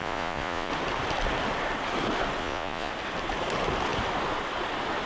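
Steady rushing noise of a drop-bar mountain bike riding across beach sand, with wind on the microphone, and a few short clicks and knocks from the bike.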